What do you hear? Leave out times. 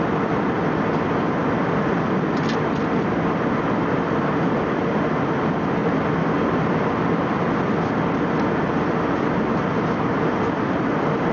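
Steady cabin noise of an Airbus A320-family jet airliner in cruise: the even rush of engines and airflow heard from inside the passenger cabin, with a faint low hum running under it.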